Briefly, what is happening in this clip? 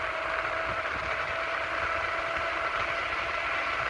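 Steady rolling and rushing noise of a fast descent on a paved road.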